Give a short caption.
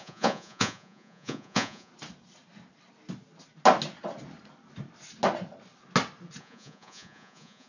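Small mini-basketballs bouncing and knocking in a small room.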